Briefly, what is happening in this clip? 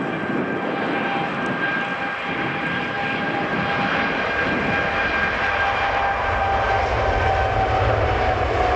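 Cargolux Boeing 747-8F freighter's four GEnx turbofans at takeoff power through the takeoff roll and climb-out: a loud, steady jet roar with a whine that falls in pitch as the aircraft goes past.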